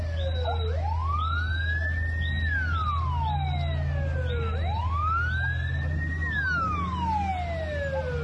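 Emergency vehicle siren wailing, rising over about a second and a half and falling over about two seconds, repeating about every four seconds. A fainter second siren sweeps more quickly higher up, over a steady low hum.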